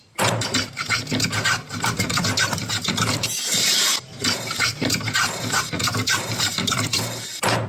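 Hand tools cutting wood: quick, repeated rasping strokes of planes and a handsaw shaving and sawing through wood. The strokes stop abruptly just before the end.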